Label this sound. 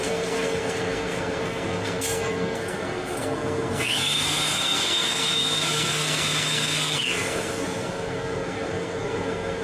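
sink fixture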